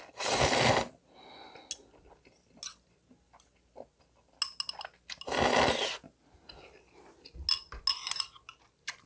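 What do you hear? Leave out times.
Ramen noodles slurped and chewed: three long slurps.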